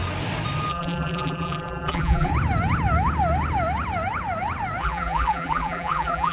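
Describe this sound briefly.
Ambulance reversing beeps over engine and street noise.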